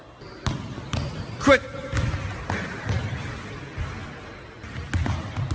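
A basketball being dribbled on a hard indoor court, with irregular bounces about one to two a second. A short high squeak a little under one and a half seconds in is the loudest sound.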